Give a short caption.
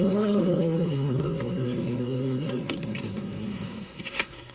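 Domestic cat growling: a long, low growl that rises and falls in pitch.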